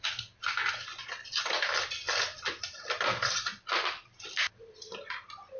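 Plastic blister pack and its cardboard backing card crinkling and crackling in irregular bursts as a mascara tube is forced out of it, with one sharp click about three quarters of the way through.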